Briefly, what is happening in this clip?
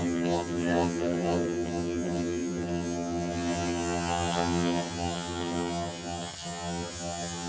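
Two-stroke chainsaw bursting into loud running as it starts.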